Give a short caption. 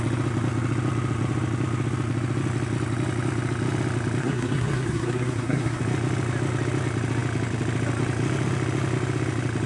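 Yamaha Vega ZR engine, converted to about 200cc with a Yamaha Mio cylinder, running at a steady idle through an exhaust too small for it. The carburettor is still being set, and the builder judges the mixture lean.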